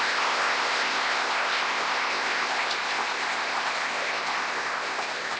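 Large audience in a theatre applauding, a dense steady clapping that starts to die away near the end.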